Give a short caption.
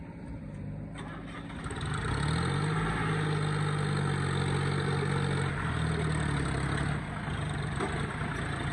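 John Deere tractor's diesel engine pulling a trailer loaded with mud.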